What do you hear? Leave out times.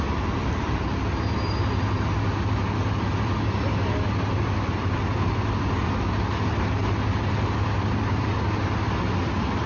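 Steady low rumble of road traffic and bus engines, unbroken and even throughout.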